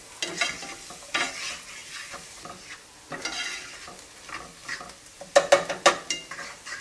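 Wooden spoon stirring and scraping diced onions sautéing in butter in a nonstick skillet, in repeated strokes over a low sizzle. A few sharp clicks of the spoon against the pan come about five and a half seconds in, the loudest sounds.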